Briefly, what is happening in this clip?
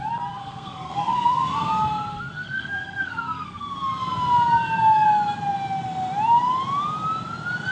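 Two or more wailing sirens sound together out of step.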